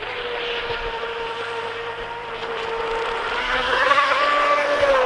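WL Toys WL915 RC speedboat's brushless motor running out on the water: a steady electric whine over the hiss of the hull and spray. The whine rises in pitch a little past halfway and drops again near the end, getting louder as it goes.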